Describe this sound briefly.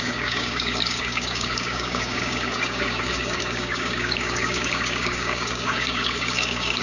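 Water in a 125-gallon saltwater reef aquarium's circulation system trickling and splashing steadily, under a low, steady hum.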